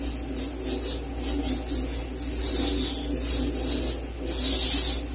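Paint roller working back and forth over a painted surface: a rhythmic swishing rasp of about four strokes a second that runs together into one longer continuous stroke near the end.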